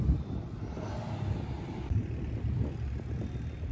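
Cars driving slowly past, their engines and exhausts running low, with a pitched engine tone swelling for a moment about a second in. A brief loud thump comes right at the start.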